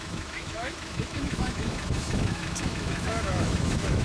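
Game-drive vehicle's engine idling with a low, steady rumble, under quiet, indistinct voices.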